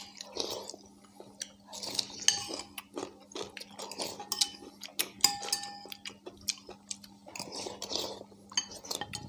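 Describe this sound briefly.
Spoons clinking and scraping against ceramic bowls at an irregular pace as two people hurriedly eat haleem, with chewing mixed in. A steady low hum runs underneath.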